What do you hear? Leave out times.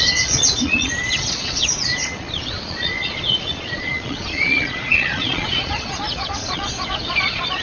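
Several birds chirping and singing, a busy mix of short tweets.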